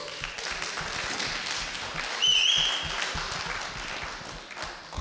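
Audience applauding, the clapping gradually dying away, with a short high tone that steps up in pitch about halfway through.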